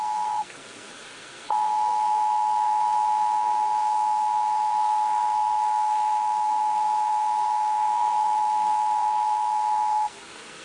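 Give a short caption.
Emergency Alert System monthly test broadcast by 95.9 WATD-FM, played through an iPad's speaker.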